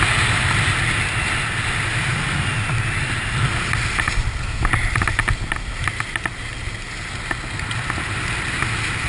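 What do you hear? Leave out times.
Skis sliding over packed snow on a downhill run: a steady rushing hiss.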